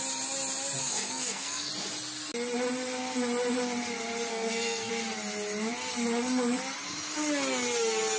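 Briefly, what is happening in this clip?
Angle grinder with a sanding disc running against wooden strips, its motor pitch wavering as the load changes.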